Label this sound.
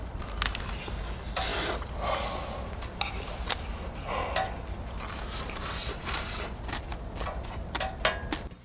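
frying food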